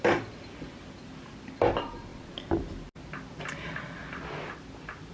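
A drinking glass clinking against a hard surface: a few sharp knocks, the loudest about one and a half seconds in with a short ring after it.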